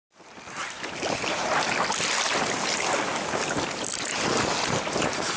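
Wind buffeting the microphone over water lapping against a kayak, fading in after a brief silence, with two short louder gusts.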